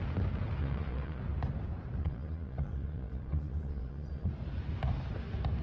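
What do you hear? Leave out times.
Aerial fireworks bursting.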